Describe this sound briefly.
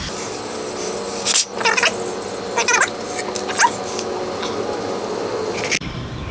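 CO2 from a 16-gram cartridge hissing through a hand tyre inflator into a motorcycle tyre valve.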